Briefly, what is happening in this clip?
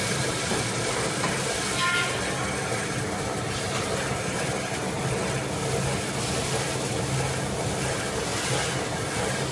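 Small band-saw toilet paper roll cutting machine running: a steady mechanical hum and rattle of its timing-belt feed and band saw cutting paper logs into rolls.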